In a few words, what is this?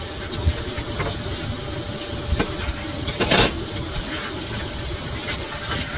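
tap water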